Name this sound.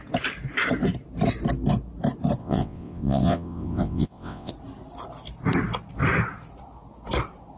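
brush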